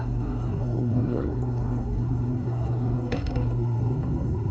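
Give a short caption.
A boat motor running steadily with a low hum.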